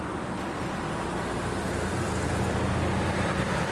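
Heavy road traffic passing close: trucks going by with their diesel engines running. A low engine drone grows louder over the second half.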